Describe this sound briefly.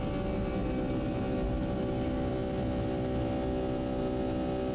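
Boeing 757-200's Pratt & Whitney PW2000 turbofans at takeoff thrust, heard inside the cabin beside the engine: a steady chord of engine tones over a rough rumble from the runway.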